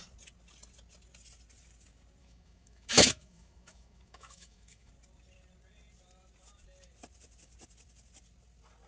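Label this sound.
clunk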